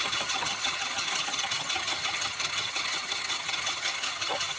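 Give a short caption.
Early Schoenner vertical toy steam engine running and driving a tin toy by a string belt.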